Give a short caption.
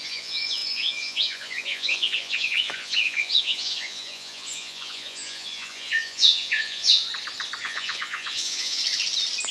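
A chorus of songbirds singing and calling, with many short chirps and trills overlapping throughout.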